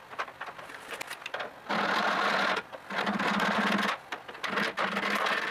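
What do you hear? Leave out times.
Steel spur gear train on a barbecue's rotating mechanism: light clicks of the gears being moved by hand.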